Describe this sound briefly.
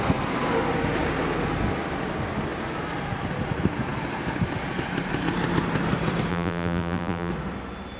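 Street traffic: road vehicles passing.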